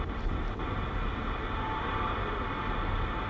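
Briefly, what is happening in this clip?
CB radio receiver hiss and static over the steady road and engine rumble of a moving car, with a weak voice from a distant station faint under the noise.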